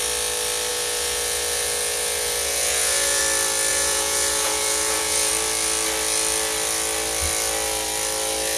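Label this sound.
hair clippers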